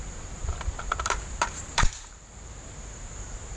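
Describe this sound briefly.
M4-type rifle fired in single aimed shots.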